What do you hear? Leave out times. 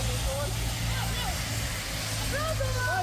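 A car driving past on a wet road.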